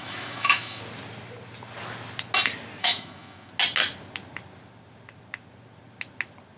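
Mactronic Phantom headlamp clicking as it is handled on the forehead and switched on: two pairs of sharp clicks about two and a half and three and a half seconds in, then a few faint ticks, after soft rustling of the strap.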